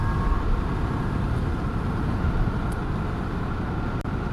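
Steady wind rush and tyre noise from riding a Sur-Ron Storm Bee electric motorbike along a paved road. There is no engine sound, only a faint high whine from the electric drive that fades out within the first second.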